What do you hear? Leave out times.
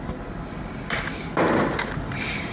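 Handling noise of a laptop's plastic bottom case.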